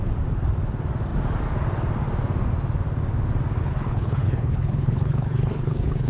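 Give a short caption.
Steady road-traffic and vehicle noise with a continuous low rumble and no distinct events.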